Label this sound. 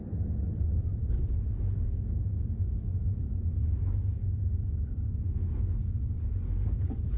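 truck engine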